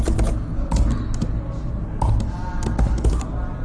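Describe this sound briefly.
Typing on a computer keyboard: a steady run of irregular key clicks.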